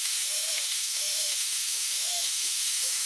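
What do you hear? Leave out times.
Chicken kebab skewers sizzling steadily in a little hot oil on a flat iron tawa, as they are laid on the griddle one by one.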